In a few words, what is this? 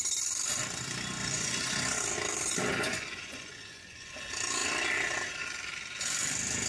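jackhammer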